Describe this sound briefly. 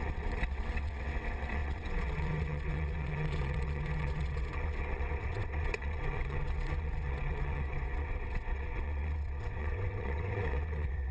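Side-by-side UTV's engine running while driving on a dirt road, heard from the cab, over a steady low rumble.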